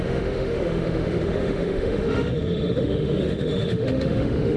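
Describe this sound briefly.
KTM motorcycle engine running under way at low road speed, with other motorcycles around it and road noise.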